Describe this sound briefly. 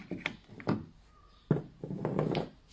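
Irregular plastic clicks, knocks and rubbing from a hand fitting a bulb into the bulb holder of a BMW F30 tail light.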